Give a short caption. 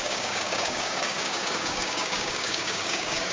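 Steady, continuous rush of running water, like a small fountain or stream pouring, with a few faint steady tones beneath it.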